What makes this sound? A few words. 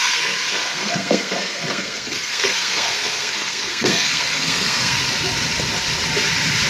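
frying meat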